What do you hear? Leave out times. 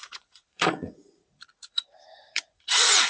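Tools being handled during work on a metal anchor.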